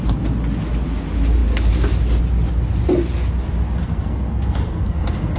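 Handling noise on a phone microphone as someone climbs in through an open uPVC window: a steady low rumble with scattered light clicks and knocks, and one brief sharper sound about three seconds in, the loudest moment.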